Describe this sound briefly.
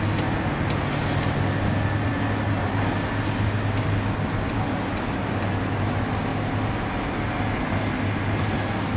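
Diesel engine of a crawler-mounted hydraulic clamshell grab rig running steadily: an even, low drone.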